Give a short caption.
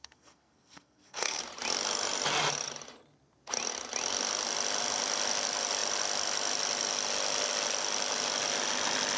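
Electric rotary hammer drill with a core bit boring into a wall.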